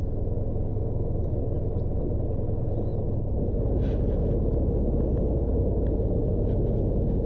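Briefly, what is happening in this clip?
Wind buffeting the microphone on an open boat at sea.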